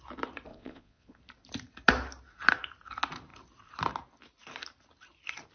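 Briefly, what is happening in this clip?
Close-miked chewing and crunching of something hard and brittle, many short crackling crunches one after another.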